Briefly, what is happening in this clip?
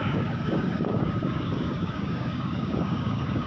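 Motor scooter riding slowly through city traffic: its engine and road noise run steadily, mixed with the sound of the surrounding traffic.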